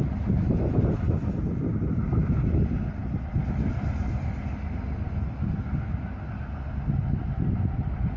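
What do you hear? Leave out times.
CN diesel freight train running away from the listener, a low rumble that fades slightly, with wind buffeting the microphone in gusts.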